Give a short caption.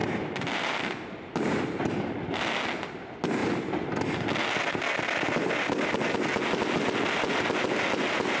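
Fireworks display.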